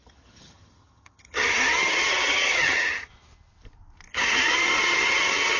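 Stihl MSA 120 C battery chainsaw run up twice. Each time the electric motor and chain whine rise quickly to speed, hold a steady pitch, then wind down. The second run starts about four seconds in.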